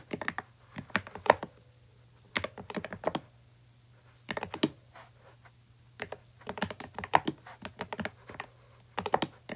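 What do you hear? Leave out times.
Mechanical keyboard with lubed switches and added foam being typed on, in runs of fast keystrokes broken by short pauses.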